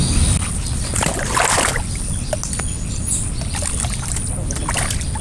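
Water splashing and dripping as a mesh keep net is worked in the shallows, with a few short splashes and light knocks, the loudest about one to one and a half seconds in.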